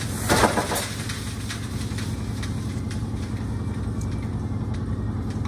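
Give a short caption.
Wooden floor loom being worked by hand.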